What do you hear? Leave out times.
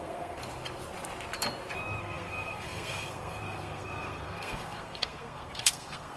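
A folding cot tent being opened out by hand: fabric rustling.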